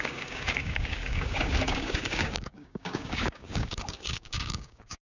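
Hardtail mountain bike rattling and rumbling down a rough, rocky dirt trail. About two and a half seconds in it crashes, and the ride gives way to a broken run of thumps and scrapes as the rider goes over the bars and the camera hits the dirt. The sound cuts off suddenly near the end.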